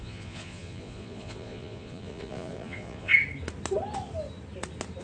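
Light plastic clicks and taps from handling a plastic action figure and fitting its helmet, starting a little past halfway, after a sharp rustle about three seconds in. A short chirp-like call rises and falls about four seconds in.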